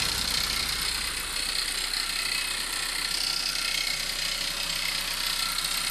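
VW 1.2 TSI petrol engine idling: a steady mechanical running sound with a fine, fast ticking.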